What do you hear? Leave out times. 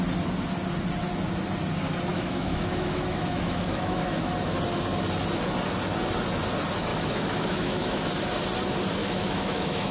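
Heavy diesel farm machinery running steadily at work on a maize silage harvest.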